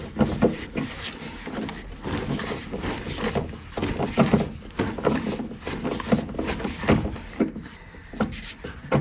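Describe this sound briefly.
A seized, rust-bound floor-pan screw being worked with a hand tool and driver bit, giving irregular creaks, scrapes and knocks as the bit bears on and turns the screw.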